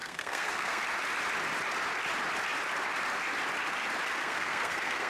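Large seated audience applauding, a dense, steady clapping that breaks out just after the start and holds evenly.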